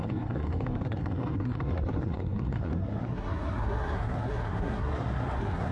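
Wind buffeting the microphone over a moving vehicle's running noise, with a dense patter of small rattles. About three seconds in it changes to a smoother, steady rush of wind and road noise from a moving car.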